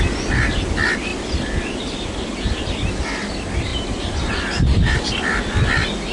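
Birds calling in repeated short calls over faint open-air background noise, with a few low thumps near the start and just past the middle.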